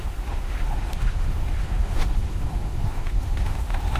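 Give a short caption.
Wind rumbling over a helmet-mounted microphone, with small waves lapping and splashing at a rocky lake shore.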